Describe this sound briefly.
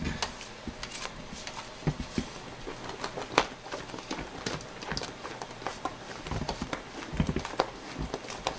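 Cake batter being folded by hand in a large stainless steel pot, the mixing utensil scraping and knocking against the metal sides in irregular clicks and taps.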